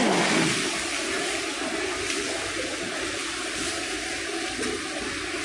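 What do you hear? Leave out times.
Steady rushing of running water, with a brief whoosh early on and a few faint clicks.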